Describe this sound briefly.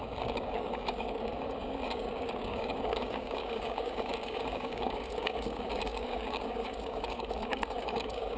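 Steady rolling and wind noise from a mountain bike ridden over gravel and dirt tracks, picked up by a camera riding on the bike, with many small rattles and clicks.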